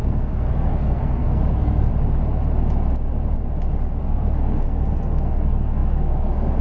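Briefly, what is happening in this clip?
Scania OmniLink articulated bus heard from inside the cabin while cruising at road speed: a steady low engine drone mixed with tyre and road noise.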